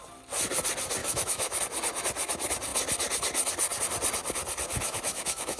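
Hog-bristle brush scrubbed briskly back and forth over the leather of a first baseman's mitt. The scratchy strokes start about half a second in and run fast and even, about seven a second.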